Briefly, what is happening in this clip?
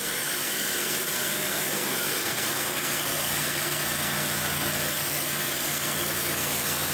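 Nissan Sunny's engine idling steadily, heard close up in the open engine bay.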